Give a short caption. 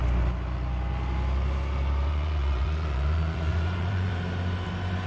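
John Deere farm tractor's diesel engine running steadily under load while mowing.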